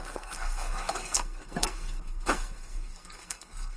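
Foil trading-card packs from a 2020 Panini Select football box rustling and crinkling as gloved hands pull them out of the cardboard box and lay them down, with several sharp crackles.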